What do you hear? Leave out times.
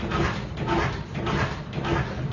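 Vintage stationary oil engines running, the 1908 5.5 hp Austral among them.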